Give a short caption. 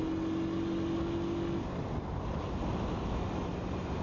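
Keller Crono 110 scooter's small single-cylinder engine running at cruising speed under heavy wind rush on the microphone.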